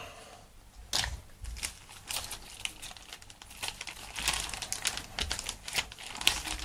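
Small clear plastic zip-lock bag crinkling as fingers handle it at its zip edge: quiet, irregular crackles that come more often in the second half.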